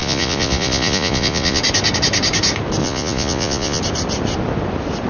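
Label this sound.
sandpaper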